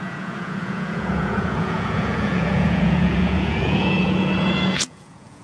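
Motor vehicle engine humming steadily and growing louder as it approaches, then cutting off suddenly about four and a half seconds in.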